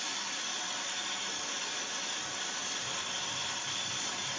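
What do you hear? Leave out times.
Shower running steadily, the spray hissing and splashing onto soaked clothes and the tiled stall.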